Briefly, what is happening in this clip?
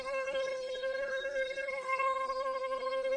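Pole-mounted nuclear power plant emergency warning siren sounding a loud, steady tone that holds one pitch with no rise or fall, during a siren test.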